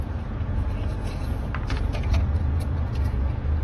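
A few faint small clicks and taps as a transistor's metal leads are handled and fitted into holes in a motherboard, over a low steady hum.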